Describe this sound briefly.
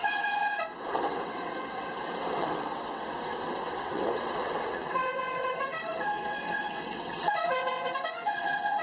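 Car horn sounded in three blasts.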